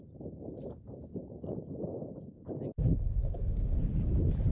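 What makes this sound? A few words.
wind noise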